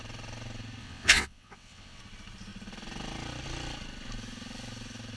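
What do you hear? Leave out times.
ATV engine running steadily on a rough forest trail.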